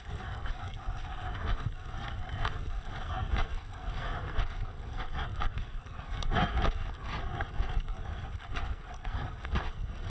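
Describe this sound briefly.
Wind buffeting a helmet camera's microphone and snow rushing under the rider while descending through deep powder, with frequent small knocks from the camera and gear.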